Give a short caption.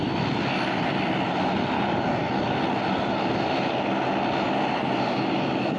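Jet engines of a Boeing 767 freighter running at high power on its takeoff roll: a steady, loud rushing noise.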